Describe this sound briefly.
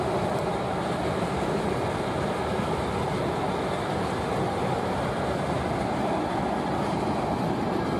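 A freight train of wagons carrying large steel pipes rolls past close by.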